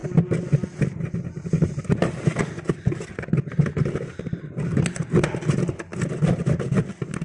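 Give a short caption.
A metal blade scraping and rubbing the plastic tub surface around a washing machine drain opening in rapid, uneven strokes. This is old residue being cleaned off so the new buffer can seal without leaking.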